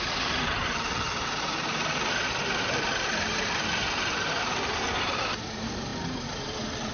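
Steady rumbling noise of RC crawler trucks driving over asphalt close to a road-level microphone. The higher part of the noise drops away abruptly about five and a half seconds in.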